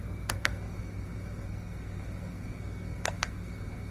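Key clicks from the back button on a handheld Rii mini wireless keyboard: two quick double clicks, one about half a second in and another about three seconds later, over near silence.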